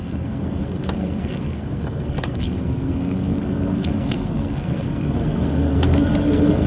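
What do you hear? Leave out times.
Light crinkling, scraping and a few sharp clicks of vinyl electrical tape being wrapped around loose connector wires, under a low engine hum that slowly grows louder.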